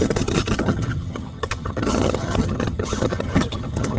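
Cardboard and plastic packaging scraping and rustling, with scattered small clicks, as a tight-fitting plastic-wrapped tray is worked out of a box.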